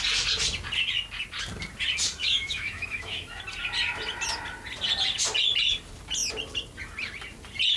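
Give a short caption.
Small songbirds chirping in many short, high calls, with several louder flurries of calls and wing flutters.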